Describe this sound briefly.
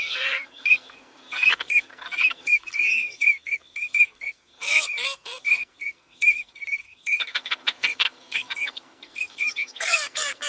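Common teal calling: many short, high-pitched calls in quick succession, with a few brief pauses between runs.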